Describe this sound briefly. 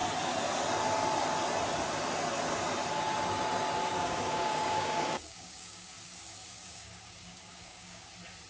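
Handheld hair dryer blowing on long wet hair.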